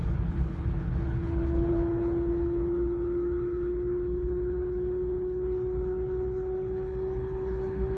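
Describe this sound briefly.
Porsche 991 GT3 RS's 4.0-litre naturally aspirated flat-six howling at high revs under full throttle, heard from inside the cabin with heavy road and tyre rumble.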